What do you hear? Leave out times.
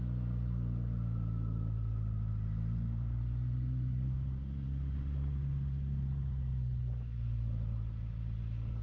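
Motorcycle engine running under load up a steep winding road.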